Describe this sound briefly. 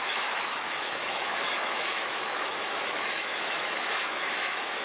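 Jet airliner engines running, a steady loud rushing noise with a thin, steady high whine over it.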